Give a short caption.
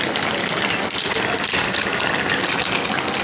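Thick soya chunk curry simmering in an iron kadai: a steady bubbling hiss with many small pops and spits.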